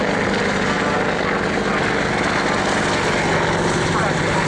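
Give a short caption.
Boeing AH-64 Apache twin-turbine attack helicopter flying low and slow, its rotors and engines giving a loud, steady drone.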